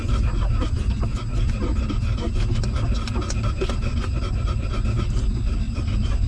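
Newborn puppies suckling at their mother dog's teats: a steady run of small wet sucking clicks over a constant low rumble.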